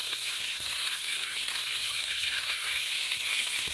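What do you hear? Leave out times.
Fish frying in hot oil in a large wok.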